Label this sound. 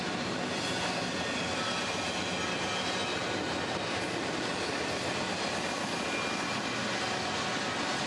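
freight train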